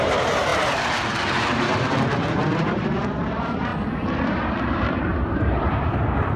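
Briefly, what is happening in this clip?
Airplane flying overhead.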